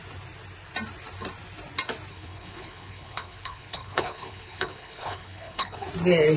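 A ladle stirring meat and spices frying in a large cooking pot, with irregular clinks and scrapes against the pot over a light sizzle. This is the stage where the meat is fried until its own liquid dries off. Near the end there is a brief, louder wavering sound.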